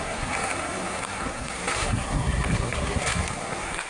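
Wind noise buffeting the camera's microphone, swelling in a stronger gust about halfway through, with a few light clicks.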